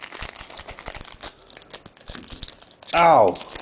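Foil trading-card pack wrapper crinkling and tearing as it is pried open by hand, with many irregular crackles; the wrapper is hard to open. About three seconds in comes a short vocal sound that falls in pitch.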